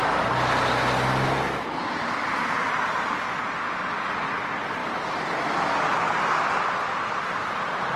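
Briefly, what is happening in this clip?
Semi-trucks and cars passing one after another on a town road: diesel engine drone and tyre noise swell and fade with each pass-by.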